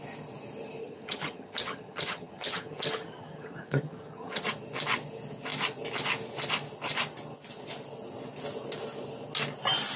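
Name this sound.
frying pan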